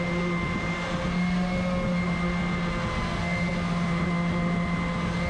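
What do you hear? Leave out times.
Random orbital sander running steadily against a cork block: a constant motor hum with a higher whine whose pitch wavers slightly as the pad is worked over the surface.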